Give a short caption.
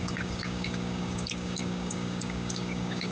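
Tabby cat chewing and licking meat paté off a glass plate: faint, scattered small clicks of chewing over a steady low hum.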